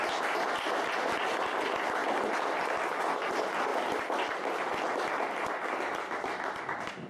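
Audience applause: many hands clapping in a steady, even patter that dies away near the end.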